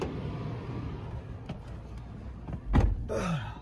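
Steady outdoor background noise, then a car door slams shut about three seconds in, the loudest sound here, followed by a man's short falling grunt.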